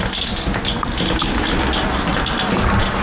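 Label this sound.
footsteps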